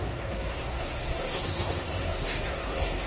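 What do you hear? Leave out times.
Gravity-feed compressed-air paint spray gun hissing steadily as it sprays paint onto a truck's bonnet.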